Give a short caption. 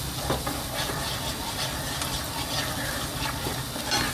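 Wooden spatula stirring a soy-sauce seasoning sauce in a nonstick wok as it heats, scraping and tapping against the pan.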